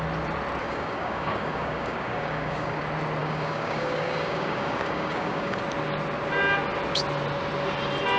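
Steady hum of road traffic and running engines, with a short high-pitched tone about a second before the end.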